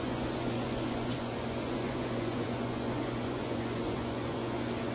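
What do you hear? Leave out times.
Steady roar of a glassblowing studio's gas-fired glory hole and fans.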